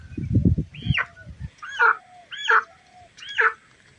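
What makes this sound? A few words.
chicken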